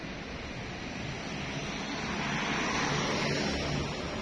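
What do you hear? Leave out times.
City street traffic noise: a steady rushing hiss.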